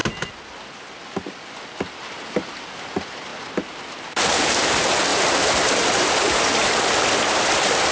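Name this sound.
rain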